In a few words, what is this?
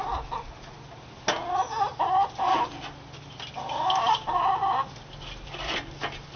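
chicken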